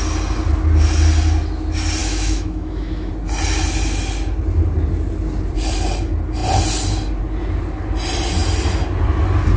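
Short puffs of breath blown through a plastic straw onto wet acrylic paint, about eight hissing blows, roughly one a second, to push the poured paint into flower shapes. A steady low hum runs underneath.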